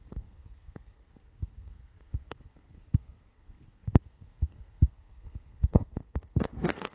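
Handling noise from a phone being carried and moved while filming: irregular dull thumps with a few sharp knocks, coming thicker and louder near the end.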